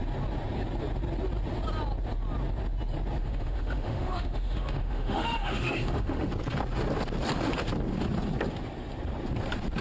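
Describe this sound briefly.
Dashcam recording inside a car that has left the road into snow.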